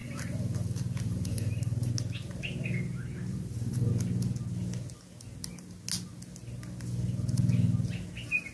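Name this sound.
birds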